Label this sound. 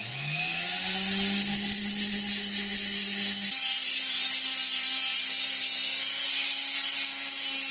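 rotary tool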